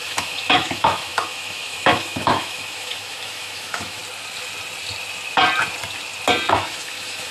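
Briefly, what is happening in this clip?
A spoon knocks and scrapes against a stainless steel bowl as marinated chicken pieces are mixed: about ten knocks, mostly in pairs, some leaving a brief metallic ring. Under them is a faint, steady sizzle of garlic, onion and ginger frying on low heat.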